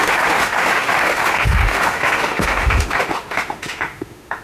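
Audience applauding, dense at first, then thinning to scattered single claps that die out after about four seconds. A couple of low thumps come in the middle.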